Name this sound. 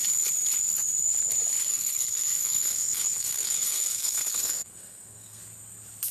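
insect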